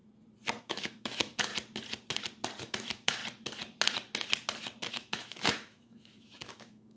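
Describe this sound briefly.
Tarot deck being shuffled by hand.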